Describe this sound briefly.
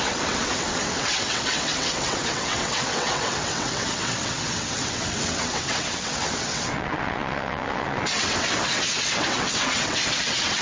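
Compressed-air hose blowing dust out of a desktop computer case and off its case fans.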